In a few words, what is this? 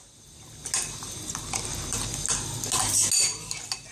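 spoon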